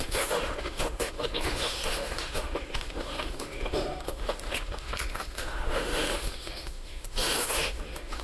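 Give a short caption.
Close-up eating sounds: biting into and chewing sauce-glazed meat on the bone, a dense, irregular run of bites, chews and sharp mouth clicks.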